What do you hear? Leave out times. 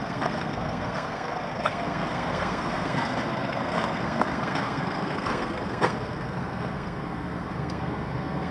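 Steady vehicle rumble mixed with wind noise.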